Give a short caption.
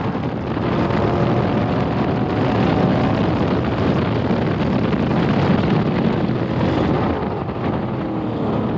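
V8 engine of a 1966 Corvette B Production race car at racing speed, heard from the cockpit. The revs climb and fall through the gears.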